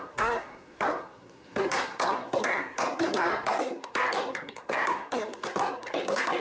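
A slow clap by a small group of people: single hand claps about a second apart, quickening from about one and a half seconds in into rapid, overlapping applause that cuts off suddenly at the end.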